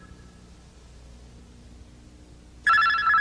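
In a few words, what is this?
bell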